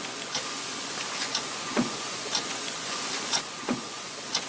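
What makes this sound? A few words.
clock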